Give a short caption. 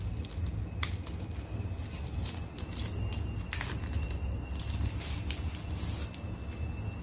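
Clear plastic protective bag crinkling as it is worked off a power bank by hand.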